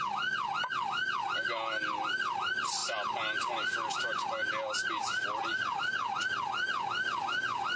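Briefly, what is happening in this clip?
Police car siren on yelp.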